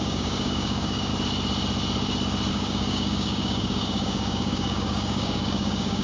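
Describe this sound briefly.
Large sawmill band saw running with a steady machine hum as its blade cuts through a jackfruit log.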